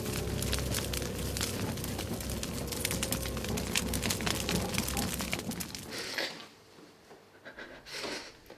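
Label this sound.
crying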